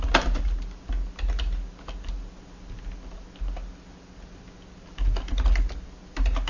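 Typing on a computer keyboard: a burst of keystrokes in the first couple of seconds, a few scattered keys, then another burst from about five seconds in.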